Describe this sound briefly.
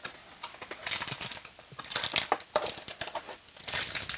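Foil trading-card pack wrapper crinkling and tearing as it is opened by hand, after a few light taps and rustles.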